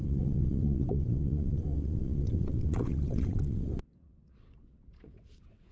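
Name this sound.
wind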